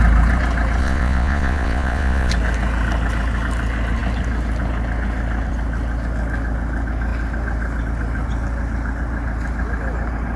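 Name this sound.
engine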